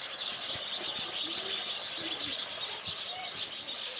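Many small birds chirping together in a dense, continuous chatter, an evening bird chorus.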